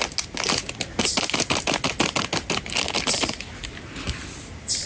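Plastic wrapper of a Mr. Noodles instant noodle packet crinkling and tearing in a quick run of crackles, which stop about three and a half seconds in, with a couple of softer rustles near the end.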